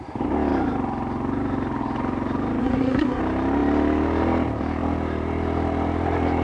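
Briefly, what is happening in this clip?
Dirt-bike engine heard from the rider's helmet camera.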